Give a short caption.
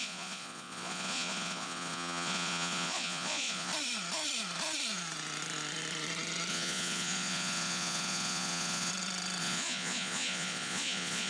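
Small glow-fuel nitro engine of a Kyosho Inferno NEO ST 3.0 RC truggy running: a steady buzzing idle broken by repeated short throttle blips that rev up and fall back.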